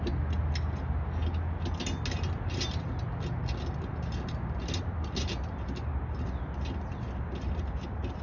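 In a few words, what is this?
wrench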